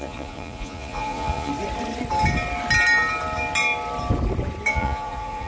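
Chimes ringing: several struck notes at different pitches that ring on and overlap, with new strikes about halfway through and near the end.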